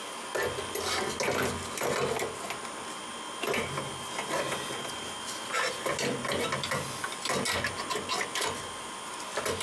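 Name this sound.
oil burner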